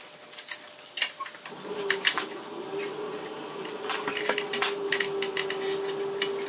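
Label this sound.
hand tools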